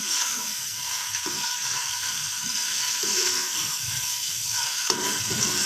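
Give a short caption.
Chicken pieces and spice masala sizzling in hot oil in an aluminium pot, with a steel spoon stirring and scraping against the pot's sides and bottom.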